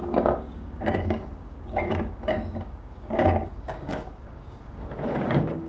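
Several door locks and latches being undone one after another from the inside: a series of about six short metallic clicks and clunks, roughly one a second.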